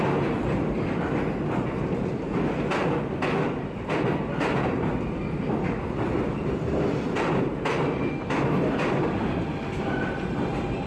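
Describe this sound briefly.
New York City subway train pulling out of the station and running past at close range.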